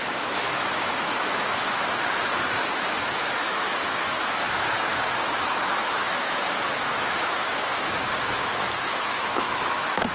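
Steady, even hiss of outdoor background noise, with a sharp double click near the end.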